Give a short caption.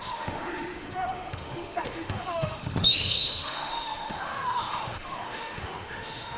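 Live game sound of a basketball being dribbled on a hardwood gym floor, with the chatter and shouts of players and spectators echoing in the hall.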